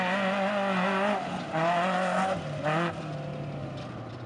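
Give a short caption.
Off-road race truck's engine revving as it drives over desert dirt, its pitch rising and falling.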